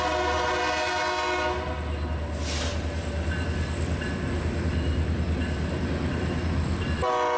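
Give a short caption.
BNSF diesel freight locomotive's air horn sounding for a grade crossing, several tones together in each blast.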